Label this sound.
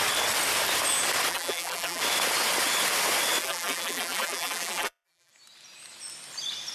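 rain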